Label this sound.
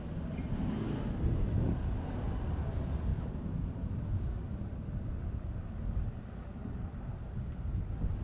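wind noise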